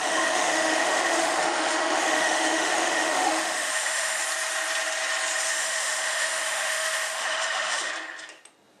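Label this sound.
lathe sanding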